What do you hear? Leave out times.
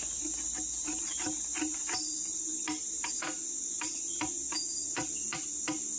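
Steady high-pitched insect chorus of the tropical forest.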